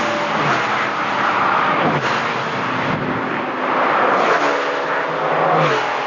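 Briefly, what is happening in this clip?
Several Porsche race cars pass in quick succession under power, their engines overlapping. Each car's note drops in pitch as it goes by.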